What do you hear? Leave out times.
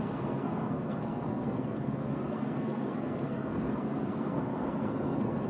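Car driving along a road: steady engine and tyre noise.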